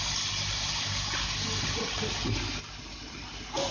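Chicken escalope skewers sizzling on a ridged grill pan, a steady hiss that drops away about three seconds in, then a brief click near the end.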